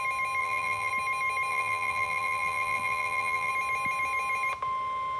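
Midland NOAA weather alert radio sounding a severe thunderstorm warning alarm: a loud, steady high-pitched tone with a fast pulsing edge. About four and a half seconds in there is a brief break, and the plain steady warning alarm tone of the weather radio broadcast carries on.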